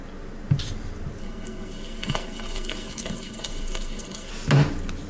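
A stack of 2020 Mosaic football cards being flipped through one by one in gloved hands: soft sliding and light clicks of card against card, with one sharp knock about three-quarters of the way in.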